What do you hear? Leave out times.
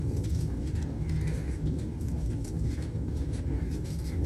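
Small scissors snipping paper as a printed photo is cut out by hand.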